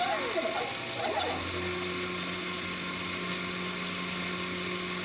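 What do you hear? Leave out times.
Taig micro CNC mill cutting a profile in quarter-inch brass plate with an end mill: a steady motor hum and cutting hiss.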